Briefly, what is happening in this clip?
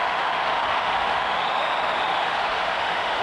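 Large basketball-arena crowd making a steady roar of cheering and voices.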